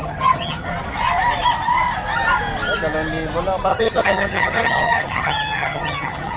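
Several gamecocks crowing and clucking, their calls overlapping at different pitches and thickest around the middle, over a steady low background rumble.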